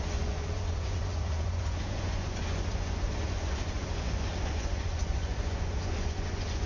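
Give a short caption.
Diesel engine of a railway tie-tamping machine running with a strong, steady low hum as the machine moves along the track.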